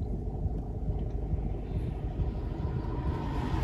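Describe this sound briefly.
Steady low rumble of a stationary car idling, heard from inside the cabin.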